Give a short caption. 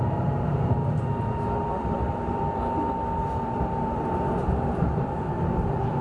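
Duewag B80D light-rail car running, heard from inside the passenger compartment.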